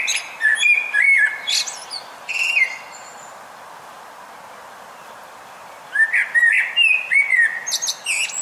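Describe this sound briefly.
A songbird singing in the dawn chorus: two phrases of whistled notes, some sliding in pitch, with higher twittering notes.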